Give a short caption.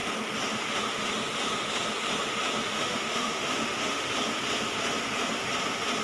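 Komori sheet-fed offset printing press running, a steady loud mechanical clatter with a fast even rhythm.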